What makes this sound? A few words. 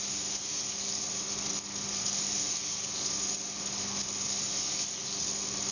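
coffee roaster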